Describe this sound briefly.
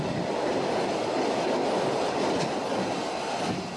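Container freight train hauled by an EF64 electric locomotive passing by.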